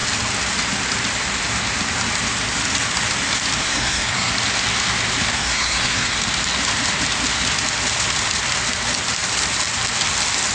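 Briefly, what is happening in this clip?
Fifty-car HO scale model train, pulled by two Canadian National GP-9 model locomotives, rolling along the track: many small metal wheels on the rails make a steady, dense rattle with fine clicks running through it.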